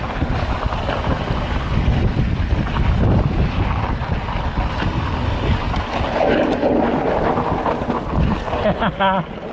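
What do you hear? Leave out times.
Wind buffeting the camera microphone while an electric mountain bike rolls over a rocky dirt singletrack, with a steady rumble and many small knocks and rattles from the bike over rocks and ruts.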